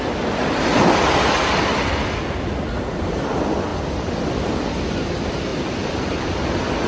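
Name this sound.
diver bubbles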